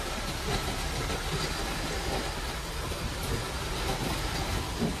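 GSRTC AC 2×2 luxury coach on the move: a steady, even rumble of engine and road noise.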